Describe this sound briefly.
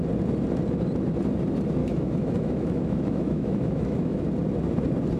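Airbus A319 cabin noise on its takeoff roll on a wet runway: a steady, loud rumble of the engines and the wheels.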